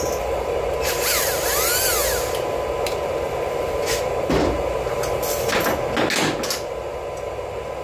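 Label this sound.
cordless drill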